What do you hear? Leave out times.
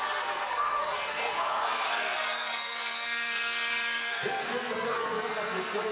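Basketball game sounds in an arena: a ball bouncing on the court amid crowd voices.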